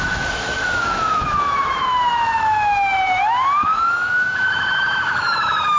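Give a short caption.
Ambulance siren wailing in slow rising-and-falling sweeps, about three cycles, as it works through stalled traffic.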